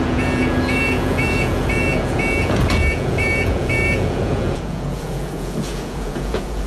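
A vehicle warning beeper sounding about eight short two-tone beeps, roughly two a second, over a steady low rumble, with one heavy thump about two and a half seconds in.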